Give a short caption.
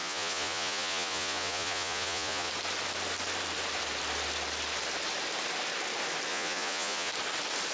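Heavy rain falling steadily onto leaves and a wooden deck, with individual drops ticking through the hiss.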